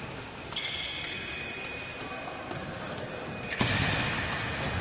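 Echoing sports-hall sounds during a pause in a fencing bout: scattered sharp clicks and taps, a faint high steady tone lasting a few seconds, and a louder burst of noise about four seconds in.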